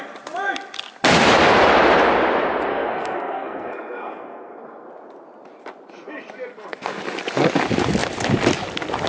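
An explosive breaching charge detonating about a second in: one sudden loud blast followed by a long rushing noise that fades over about five seconds.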